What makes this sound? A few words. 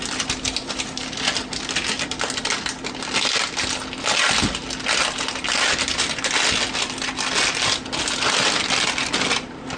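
plastic wrap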